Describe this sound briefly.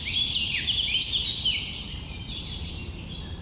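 Many small birds chirping at once: a dense chorus of quick high chirps and short downward-sweeping notes.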